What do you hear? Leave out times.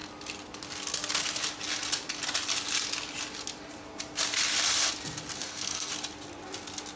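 Butter paper crinkling and rustling as it is folded around a filled shawarma wrap, in a few short bursts.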